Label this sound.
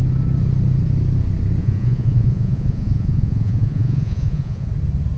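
vehicle engine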